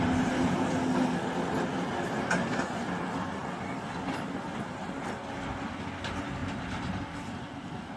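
Twin-section 2TE116 diesel locomotive running past and moving away, its engine sound fading steadily.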